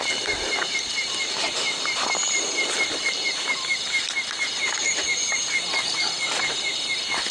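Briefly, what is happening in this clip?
Night insect chorus, crickets among them.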